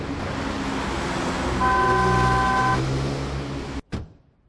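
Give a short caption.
A siren wailing.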